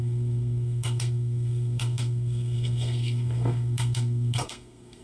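Duraflame electric log set running with a steady low hum, broken by several pairs of sharp clicks. The hum cuts off suddenly about four seconds in as the unit is switched off.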